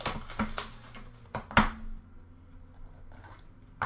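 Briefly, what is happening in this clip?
Hands handling a metal trading-card tin and the box inside it: a string of sharp clicks, taps and knocks.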